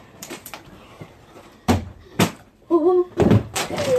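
Partly filled plastic water bottles thudding as they land after flips, about half a dozen sharp knocks, with the loudest cluster about three and a half seconds in. A short voiced sound comes just before that cluster.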